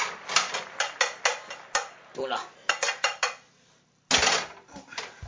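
Pots, pans and utensils clattering on a stovetop: a quick run of metal clinks and knocks, then a short pause and a brief loud rush of noise about four seconds in, followed by a few more knocks.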